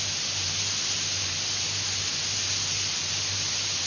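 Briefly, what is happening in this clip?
Steady, unbroken hiss of recording noise, strongest in the upper range, with a low hum underneath.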